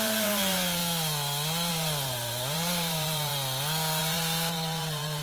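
Stihl MS 271 Farm Boss two-stroke chainsaw at full throttle, crosscutting a large red oak log; the engine pitch keeps sagging and recovering as the chain loads up in the cut, with a sharper dip near the end.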